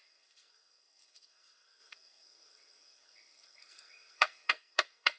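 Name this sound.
baton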